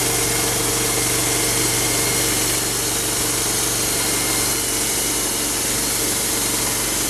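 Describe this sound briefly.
Engine of a homemade band sawmill running steadily under load while the band blade cuts lengthwise through a spruce cant, a continuous mechanical drone with no breaks.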